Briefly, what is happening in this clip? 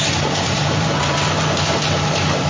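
Sala DFF2V spherical-part machining machine running steadily, a constant low hum and whine.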